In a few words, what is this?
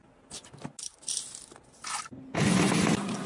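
appliance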